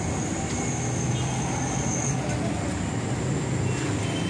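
Dense, slow street traffic: engines of cars, vans and motorcycles running together in a steady din, with a thin high whine above it through the first half.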